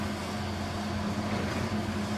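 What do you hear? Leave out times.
John Deere 210G excavator's diesel engine running steadily while it demolishes a wood-frame house, with scattered sharp knocks and cracks of breaking timber.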